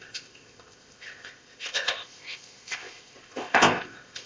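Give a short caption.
Scattered metallic clinks and clatter of tools being handled off to the side.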